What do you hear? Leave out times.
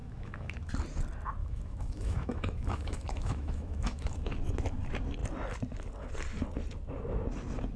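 Close-miked chewing and crunching of fried pakoras soaked in green chutney, with bites and a dense, irregular run of crunchy clicks.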